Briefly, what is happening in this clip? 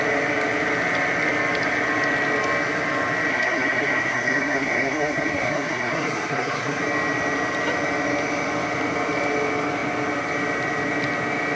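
HO scale coal hopper cars rolling past on model track: a steady whirring rumble of small wheels on rail, with a steady high-pitched whine over it.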